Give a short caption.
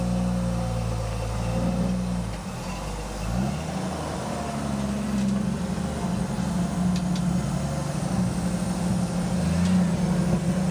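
Lifted Jeep Wrangler rock crawler's engine working up a wet rock ledge, its revs rising and falling repeatedly as it is throttled over the rock.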